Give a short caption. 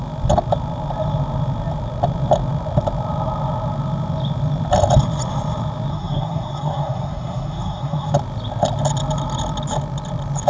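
Blue tit moving about inside a wooden nest box, with scattered sharp taps and scratches over a steady low hum.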